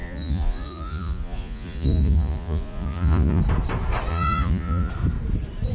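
Goat bleating in short calls, about a second in and again near the end, the fullest call coming a little after four seconds.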